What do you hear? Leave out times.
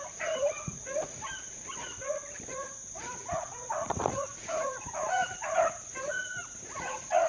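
A pack of hunting hounds baying on a track, many dogs' voices overlapping in quick short barks and drawn-out bawls.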